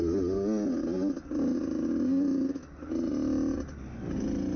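Dirt bike engine, heard close from the bike itself, blipped in about four short bursts of throttle, its pitch rising and falling back between them.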